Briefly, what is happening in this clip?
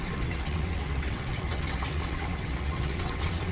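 Aquaponic bell siphon draining the plant grow bed: water runs down the PVC drain pipe and splashes into the aquarium below as a steady trickle full of small drips.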